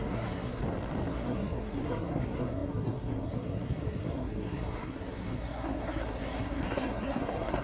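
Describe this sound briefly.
Helicopter in flight: a steady rotor and engine drone whose tone swells and fades a few times as it passes back and forth.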